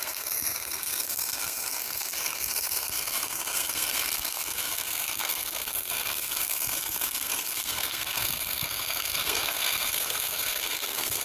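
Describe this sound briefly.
Stick-welding arc burning steadily on a steel beam joint, a faint continuous sizzling crackle as the electrode runs a bead.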